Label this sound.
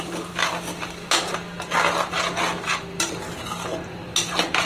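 frying pan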